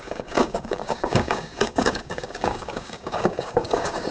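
Thin cardboard packaging box being squeezed and worked at to tear it open along its perforation: irregular small clicks, creaks and crinkles of paperboard, with a sharper snap about half a second in.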